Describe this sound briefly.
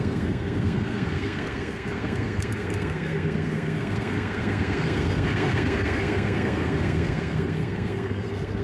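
Cabin noise of a Tesla Model S 85D electric sedan under way on track.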